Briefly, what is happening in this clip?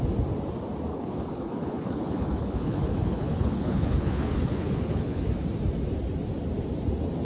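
Ocean surf breaking and washing on a sandy beach, overlaid by wind rumbling on the microphone: a loud, steady rush.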